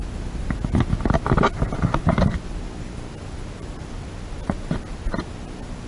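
A quick run of sharp knocks and clicks about half a second in, then three lighter knocks around four and a half seconds in.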